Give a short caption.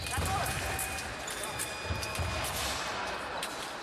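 Echoing activity in a large sports hall: voices, scattered thuds and knocks, and short high squeaks like shoes on a wooden floor.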